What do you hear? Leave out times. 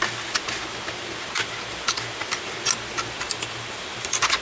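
Scattered small clicks and taps of a metal laptop display hinge and the plastic display case being handled and fitted together by hand, coming at irregular moments over a faint steady hum.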